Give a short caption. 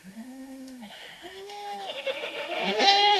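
Goats bleating, several overlapping calls at different pitches.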